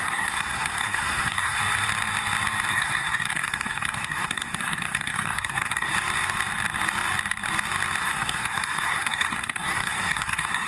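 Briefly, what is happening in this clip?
IMCA stock car's V8 engine running hard at race speed, heard from inside the cockpit, with a steady rattling over it.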